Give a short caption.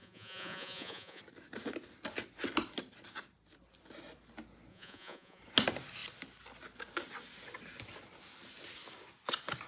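Small box cutter slitting a cardboard packaging sleeve, with stretches of scraping and rubbing as the card is cut and pulled away from a plastic toy carrier. Several sharp clicks come in between.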